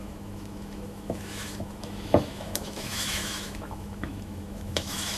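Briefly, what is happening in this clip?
A spatula stirring and folding sifted flour and cocoa into thick, wet chocolate cake batter in a mixing bowl.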